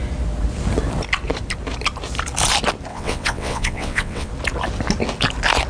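A person loudly biting and chewing a crisp raw food: a string of sharp crunches starting about half a second in, coming thickest about halfway through and again near the end.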